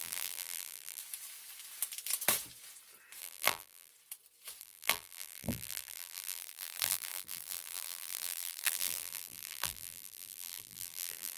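Plastic bubble wrap being handled, cut and peeled off a small item: steady crinkling and rustling, broken by several sharp snaps and crackles.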